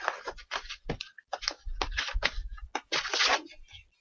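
Sheets of construction paper rustling as they are handled and shuffled, in a run of irregular scratchy bursts.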